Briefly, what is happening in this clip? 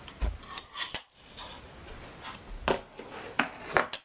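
Fingerboard tricks on wooden ramps and boxes: small wheels rolling and scraping, with many sharp clacks of the little deck popping and landing on wood. A low steady rumble joins in past the midpoint.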